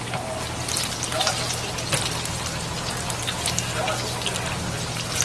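Bread-coated apple squares (menbo sagwa) deep-frying in hot oil: a steady sizzle with scattered small pops and crackles, over a low steady hum.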